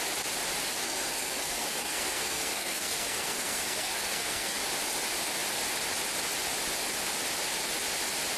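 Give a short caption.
Steady heavy rain falling on ground, puddles and garden foliage: an even, unbroken hiss.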